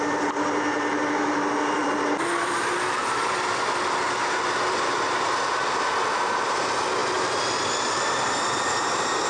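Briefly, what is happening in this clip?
Boeing 747 freighter's four turbofan engines spooling up for takeoff on a wet runway.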